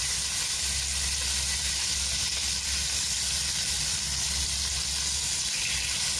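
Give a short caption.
Fish pieces and garlic frying in oil in a nonstick wok: a steady sizzle, with a slotted spatula turning the pieces now and then and a low hum that comes and goes underneath.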